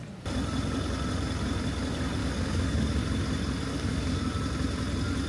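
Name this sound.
machinery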